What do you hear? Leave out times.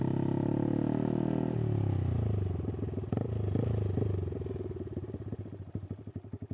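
Honda Grom's 125cc single-cylinder four-stroke engine.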